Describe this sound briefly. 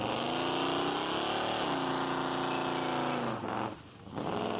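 V8 muscle car engines running and revving loudly.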